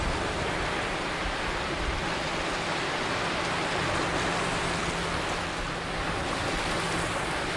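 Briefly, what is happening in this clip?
Small surf breaking and washing up a sandy shore: a steady rushing wash that swells and eases with each wave.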